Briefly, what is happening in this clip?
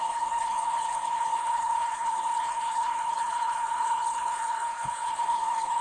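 1:32 Gauge 1 model Köf II diesel shunting locomotive running fast along the track, its ESU LokSound 5L decoder playing the diesel engine sound through the onboard speaker.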